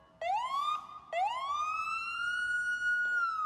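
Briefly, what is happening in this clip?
Fire apparatus responding: a steady low engine rumble for most of the time.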